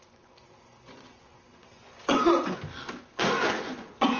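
A person's loud, sudden vocal outbursts, two of them about a second apart, after a quiet start.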